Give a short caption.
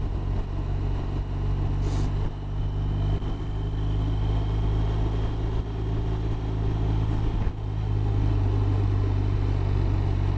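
BMW R1200RT's boxer twin engine running at a steady, low road speed, with wind and road noise, heard from a camera on the bike's dash.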